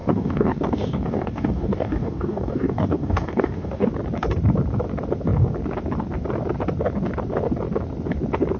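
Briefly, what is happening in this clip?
Steady ambient noise track played as a sleep sound: a dense low rumble with a constant fine crackle over it, holding an even level throughout.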